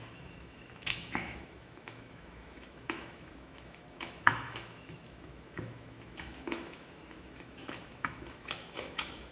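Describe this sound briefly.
Eating sounds as fingers pick tandoori chicken lollipop meat off the bone on a plate: scattered small clicks, taps and squelches at an irregular pace.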